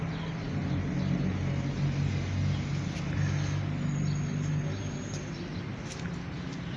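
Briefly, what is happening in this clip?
Low, wavering motor-vehicle rumble in the background, with a few faint high ticks.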